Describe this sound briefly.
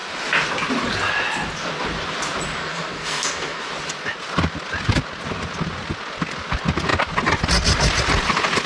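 Splashing and sloshing of a person wading through cold floodwater.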